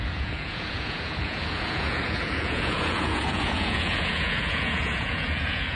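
A vehicle passing on a rain-wet road, its tyre hiss swelling to a peak a few seconds in and then fading away, over low wind rumble on the microphone.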